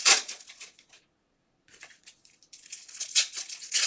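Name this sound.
foil wrapper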